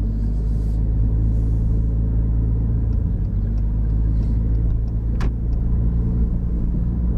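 Low steady rumble of a car's engine and tyres heard from inside the cabin while driving, with a few faint ticks and one sharper click about five seconds in.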